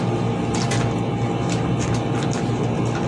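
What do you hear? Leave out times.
Scissors cutting through a plastic courier pouch.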